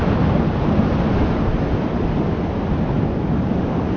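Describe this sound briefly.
Rushing whitewater around a kayak running a small low-water rapid and the riffles below it, with some wind noise on the microphone.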